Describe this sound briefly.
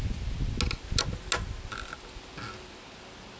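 Metal clicks and knocks from setting up a bamboo-rod planing form: a dial depth gauge is moved along the metal form and the stations are adjusted, over a low rumble of handling noise.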